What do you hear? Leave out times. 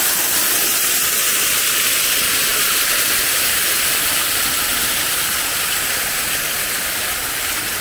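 Small waterfall pouring from a stone-lined outlet into a woodland stream.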